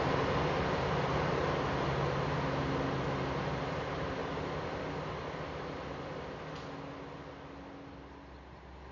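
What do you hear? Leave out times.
Diesel railcar engines idling at a station platform, loud and steady with a low drone.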